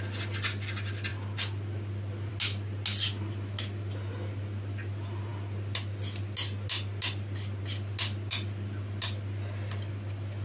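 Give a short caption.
Metal spoons clinking and tapping against each other, the plastic mixing bowl and the muffin tin as chocolate cake batter is scraped into paper cupcake cases. Scattered light clicks.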